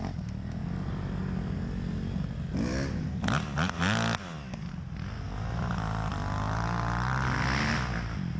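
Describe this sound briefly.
Dirt bike engines: a steady low engine note close by, with other dirt bikes revving and accelerating past, their pitch rising and falling again and again.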